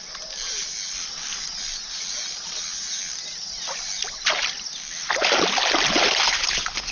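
A hooked snakehead fish thrashing and splashing at the water's surface close to the bank. The splashing starts suddenly a little over halfway in, loud and continuous, after a quieter stretch with a few faint clicks.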